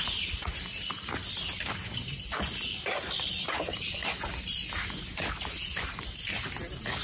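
Footsteps on a sandy dirt path: irregular crunching steps, roughly two a second, the sharpest about half a second in, over a faint steady hiss.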